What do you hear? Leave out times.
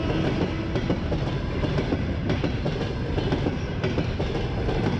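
Passenger train hauled by an EP1M electric locomotive.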